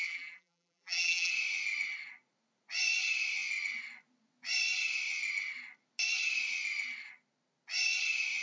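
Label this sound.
hawk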